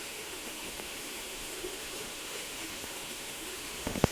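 Steady rushing of a small river flowing, with a few sharp knocks near the end.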